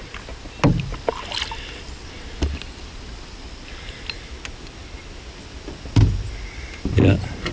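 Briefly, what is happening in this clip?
Canoe being paddled and edged in: several dull knocks and splashes against the hull, a few spread out early.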